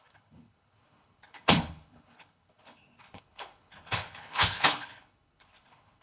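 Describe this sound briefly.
A handful of sharp plastic clacks from a Nerf blaster being worked and primed.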